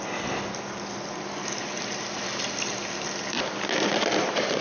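Breaded chicken schnitzel frying in hot vegetable oil in a non-stick pan: a quiet, steady sizzle with fine crackle. From about three and a half seconds in, a few sharp clicks of a plastic food container being handled.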